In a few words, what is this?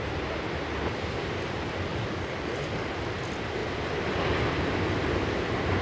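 ocean surf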